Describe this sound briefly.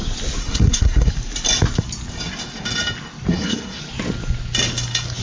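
Month-old Belgian Malinois puppies eating from metal bowls on a concrete floor: bowls clinking and knocking.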